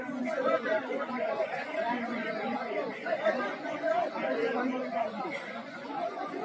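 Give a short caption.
Many voices talking at once.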